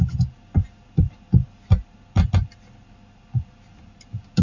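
Computer keyboard keystrokes and mouse clicks: about a dozen irregular taps, each with a dull thump.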